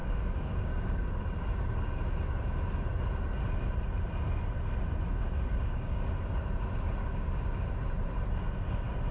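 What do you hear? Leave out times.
Semi truck driving at a steady highway speed: a continuous low drone of engine and road noise with a faint constant whine on top.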